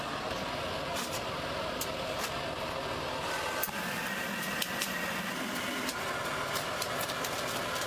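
Steady roar of charcoal being fired over a burner, with frequent crackles and pops.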